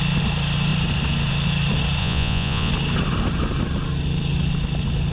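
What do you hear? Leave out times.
Motorcycle engine running at a steady speed while riding a gravel road, with a constant rush of road and wind noise.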